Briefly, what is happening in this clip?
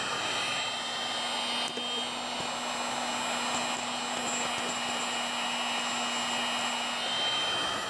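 Heat gun blowing hot air to shrink heat-shrink tubing over soldered pickup coil wire joints, running steadily.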